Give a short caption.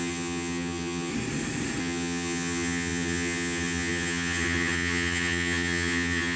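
Jet aircraft engines running as planes taxi: a steady whine and rumble that grows louder over the span.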